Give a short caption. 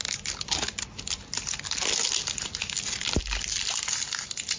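Plastic toy wrappers crinkling and tearing in several spells of handling, with quieter pauses between.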